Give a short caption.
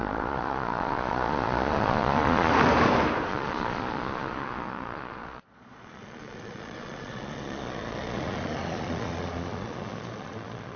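Camouflaged Mercedes GLA prototype driving along a snow-covered road.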